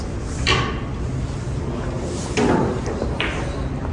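Snooker balls rolling and knocking on the table after a shot, with a few short sharp clicks over the hall's steady room noise.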